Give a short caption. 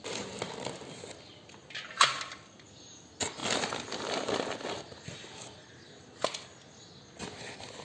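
Trowel and hands scraping and knocking in a dented metal mixing pan, in a string of separate short scrapes and clacks.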